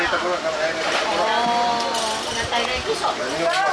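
People talking close by: voices in conversation.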